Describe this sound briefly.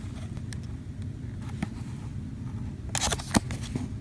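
Hands handling and turning a cardboard retail box with a plastic window: scattered light clicks and crinkles.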